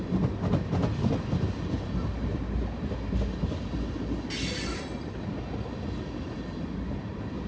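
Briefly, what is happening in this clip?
Freight train's loaded tank cars rolling past, steel wheels rumbling and clacking over the rail joints.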